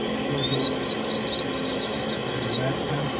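Dental lab handpiece running a bur against a stone dental model, grinding away the stone, with a high steady tone from the motor over the grinding noise.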